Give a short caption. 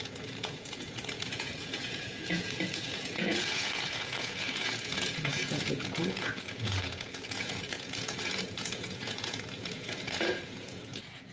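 Egg frying in a hot pan, a steady crackling sizzle, while a spatula scrapes and knocks against the pan as the omelette is rolled and turned.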